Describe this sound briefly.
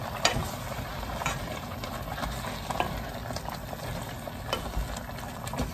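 Wooden spoon stirring a simmering pot of curry with chunky vegetables. The spoon knocks against the pot now and then over a steady bubbling.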